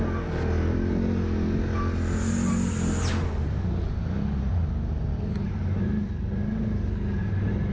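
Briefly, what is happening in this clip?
Can-Am Outlander ATV's V-twin engine running as the quad is ridden, its pitch wavering up and down with the throttle.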